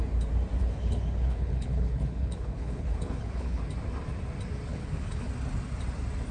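Steady low rumble of a Mercedes-Benz OH 1521 bus on the move, engine and road noise heard from inside the cabin, with a faint regular tick about three times a second.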